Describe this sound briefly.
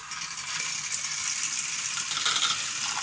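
LEGO Technic Great Ball Contraption module running: small plastic balls carried up under a moving chain and clattering and rolling down zigzag plastic chutes, a steady rattle full of sharp clicks that grows louder in stretches as groups of balls come down.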